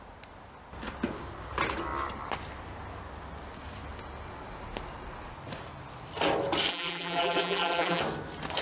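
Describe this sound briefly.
Intermittent handling noise from work at the foot of a steel sliding gate: light clicks and metal clinks.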